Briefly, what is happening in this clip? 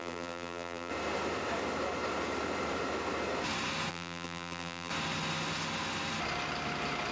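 Fire engines' diesel engines running steadily and loudly.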